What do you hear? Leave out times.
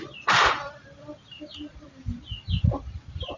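Small birds chirping in short, quick notes, over soft handling noise from fingers threading an earthworm onto a fishing hook: low bumps and clicks.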